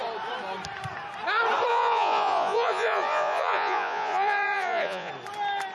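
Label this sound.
crowd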